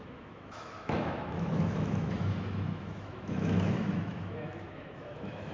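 Indistinct voices talking, with a sudden thump about a second in.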